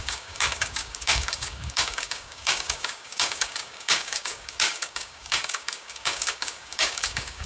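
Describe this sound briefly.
A pellet air rifle being handled.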